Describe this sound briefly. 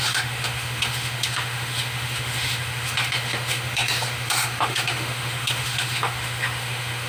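Thick chicken curry with coconut milk simmering in a wok, the sauce bubbling with scattered soft pops over a steady low hum.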